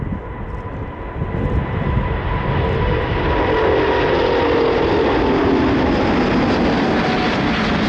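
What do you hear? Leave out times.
Airbus A350-900's Rolls-Royce Trent XWB jet engines at takeoff thrust as it departs.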